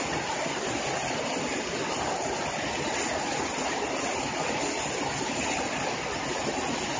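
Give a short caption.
Steady rush of running water, with an even high hiss over it.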